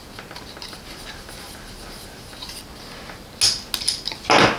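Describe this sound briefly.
Red plastic Parkside PKXA 2 A1 cable stripper being squeezed and rotated around a thin electrical cable to cut its insulation.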